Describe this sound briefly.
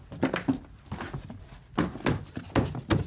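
Scuffle: a rapid, irregular run of thuds and knocks, bunched in flurries.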